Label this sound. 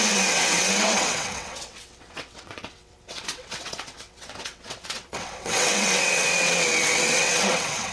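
paper shredder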